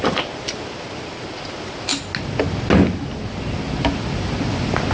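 Handling noise of hands working on a hedge trimmer's plastic fuel tank and fuel lines: a few sharp clicks and light knocks, the loudest a single knock just before three seconds in.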